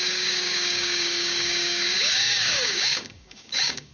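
Cordless drill motor running steadily, spinning strands of wire to twist them together for a coil. About two seconds in, the pitch rises briefly and then falls as the drill spins down. A few short bursts follow.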